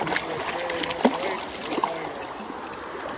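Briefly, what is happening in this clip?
Hooked trout splashing at the surface of a swollen, muddy creek while being played on a fly rod and brought toward a landing net, over steady rushing creek water.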